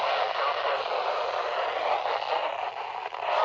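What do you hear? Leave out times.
Weather radio speaker playing a weak broadcast: steady static hiss with a faint voice coming through it.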